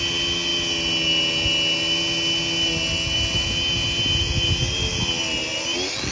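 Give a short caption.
Electric angle grinder (950 W, 220 V) grinding into a wooden log with a steady high whine.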